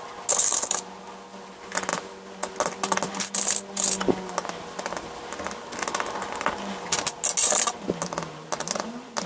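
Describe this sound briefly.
LEGO bricks clicking and rattling: small plastic pieces picked out of clear plastic sorting trays and snapped together into pole traffic lights, an uneven run of sharp little clicks and clatters over a faint steady hum.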